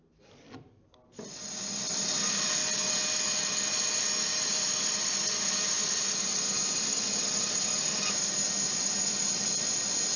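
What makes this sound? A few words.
bandsaw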